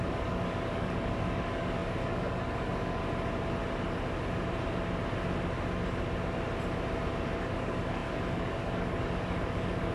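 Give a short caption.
Steady engine-room machinery noise from the ship's running auxiliary machinery, the main engine itself being stopped with its crankcase doors open: a constant low hum with two steady whining tones above it.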